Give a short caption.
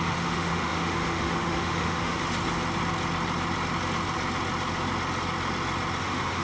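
John Deere tracked tractor's diesel engine running steadily at close range.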